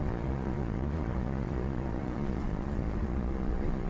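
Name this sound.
truck engine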